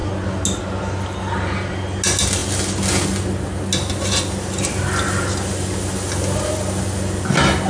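Wire skimmer clinking and scraping against the inside of a steel pressure cooker while boiled beef pieces are fished out of the stock. There are scattered sharp clanks, the loudest cluster near the end, over a low steady hum.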